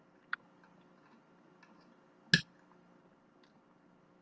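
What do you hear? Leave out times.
Metal fork clicking against a plate of potato salad: a handful of separate sharp clinks.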